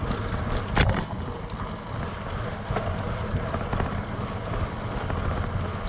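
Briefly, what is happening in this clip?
Wind noise on a bike-mounted GoPro's microphone while cycling, over the steady low rumble of bicycle and trailer tyres rolling on a paved path. A few sharp clicks or knocks.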